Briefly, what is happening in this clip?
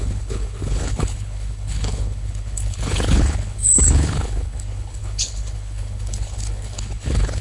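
Tits at a bird feeder.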